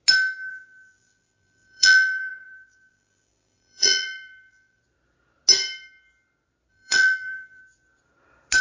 Sound effects > Objects / House appliances
GLASImpt-Samsung Galaxy Smartphone, CU Vase, Dings Nicholas Judy TDC
Glass vase dings.